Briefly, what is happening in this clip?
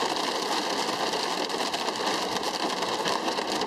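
Intense storm rain pelting the roof and windscreen of a car, heard from inside the cabin as a loud, dense, steady hiss.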